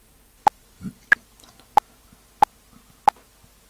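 Audacity's Rhythm Track generator playing a 'ping' metronome click at about 92 beats per minute: seven short pings about two-thirds of a second apart, with every fourth one higher in pitch, marking the first beat of each bar.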